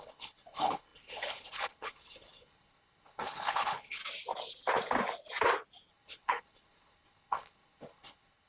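Scattered short rustles and clicks of handling noise picked up by a video-call microphone, the loudest just under three and a half seconds in, with the sound cut to dead silence between them.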